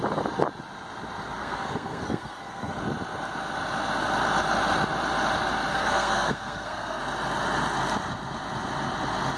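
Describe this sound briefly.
Truck-mounted National 600B boom crane with its engine running steadily while the boom is worked.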